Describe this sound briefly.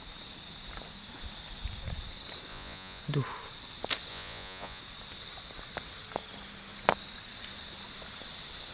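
Steady high-pitched chorus of insects, crickets or cicadas, chirring without a break, with a few isolated sharp clicks.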